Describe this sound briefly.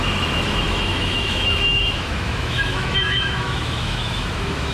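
Busy city street traffic: engines of cars and buses running in a steady rumble, with several car horns honking on and off.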